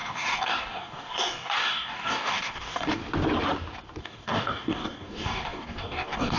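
Handling noise from a car's body and interior trim: a string of sharp clicks and knocks with rustling between them. The loudest knocks come about a second in, just under four and a half seconds in, and again near the end.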